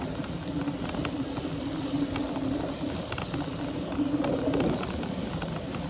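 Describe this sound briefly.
Riding a bicycle: steady wind on the microphone with tyre and road noise. A few sharp knocks cut through.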